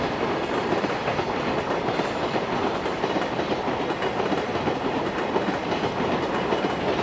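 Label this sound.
freight train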